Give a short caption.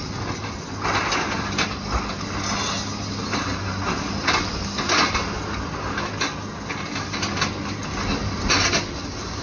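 Hydraulic excavators' diesel engines running steadily while a bucket digs into a pile of demolition rubble.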